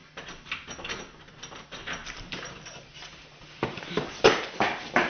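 A dog panting: quick, rhythmic breaths that grow louder about two-thirds of the way in.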